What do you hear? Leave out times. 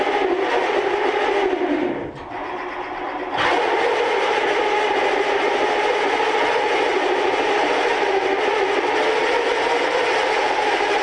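Large twist drill in a milling machine's angle head cutting into the steel end of a truck tie rod: a loud, steady, noisy cutting sound with a droning pitch. It is noisy because the drill has not yet got a bite.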